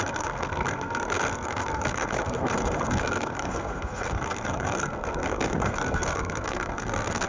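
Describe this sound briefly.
Riding noise from a camera mounted on an EasyMotion Nitro Cross electric bike rolling over rough city pavement: a steady rumble of tyres and rushing air with frequent sharp rattles and knocks from the bumps coming through the mount.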